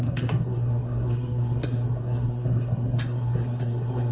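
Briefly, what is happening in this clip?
Close-up chewing of a mouthful of food, heard as scattered soft clicks and smacks at irregular intervals, over a steady low hum.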